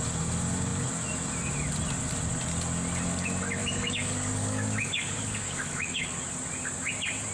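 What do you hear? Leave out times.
Birds chirping in short quick calls.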